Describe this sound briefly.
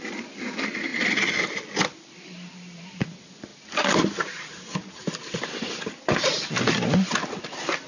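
A hobby knife scratching through the packing tape along a cardboard box's seam.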